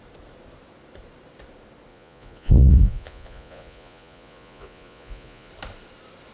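Scattered, faint clicks of computer keyboard keys being typed. A single loud, deep thump comes a little under two and a half seconds in and dies away over about half a second.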